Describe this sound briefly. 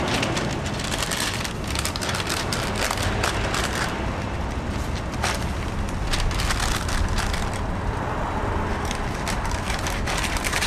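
Paper wrapper and bag crinkling and rustling as a toasted sandwich is handled and bagged, with scattered clicks and knocks from the griddle counter.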